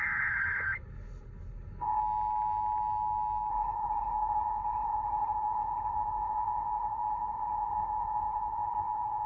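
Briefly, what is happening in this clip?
Emergency Alert System activation.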